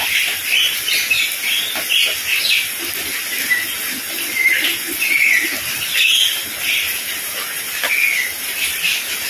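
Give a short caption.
Steady rain falling on paving and leaves, with birds chirping often over it.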